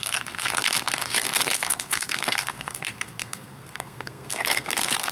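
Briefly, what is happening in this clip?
Plastic film wrapper of a Kinder Delice snack cake crinkling as it is held, turned and flattened in the fingers.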